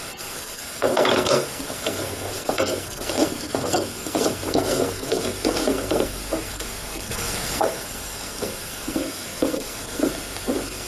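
Brass parts of an antique microscope being handled: two sharp knocks about a second in, then a run of light clicks and rubs as a piece is fitted into the top of the tube and the rack-and-pinion focus knob is turned.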